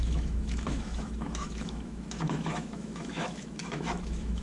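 Spatula stirring and turning noodles in meat sauce in a frying pan: wet, sticky squelches with irregular light clicks of the spatula against the pan.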